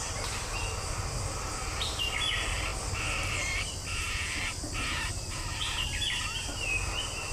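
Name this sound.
bird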